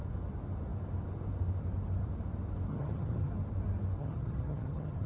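Steady road and engine noise inside a moving car's cabin: tyres on a wet road and a constant low drone.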